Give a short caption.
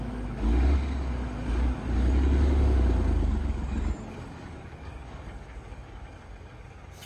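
Heavy logging truck's engine running.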